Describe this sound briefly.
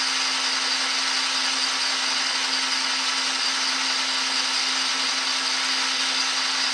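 Metal lathe running steadily, its motor and gearing giving a constant whine and hum while a cutting tool turns down a brass workpiece.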